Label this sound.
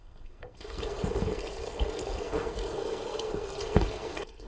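water pouring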